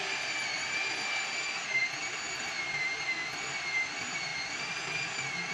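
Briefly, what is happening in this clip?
Heavy corded electric drill running under load, boring into the steel plate of a truck's chassis: a steady motor whine whose pitch wavers slightly.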